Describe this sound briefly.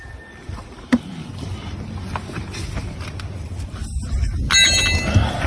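Truck wheel and tire being lifted and rolled over grass.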